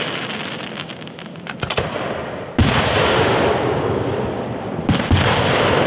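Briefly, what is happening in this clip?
Fireworks display: aerial shells bursting one after another, about fifteen sharp bangs at irregular spacing, some in quick pairs, each trailing off in a long rolling echo.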